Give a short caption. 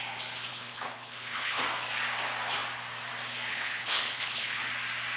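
Shower water spraying steadily onto a person and splattering on a tiled floor, with a few sharper splashes.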